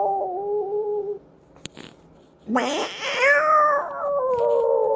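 A man's vocal imitation of two cats squaring up to fight: long drawn-out yowls voiced through his cupped hands. One yowl fades out about one and a half seconds in, a short click follows, then a second yowl rises sharply and is held, sagging slowly in pitch.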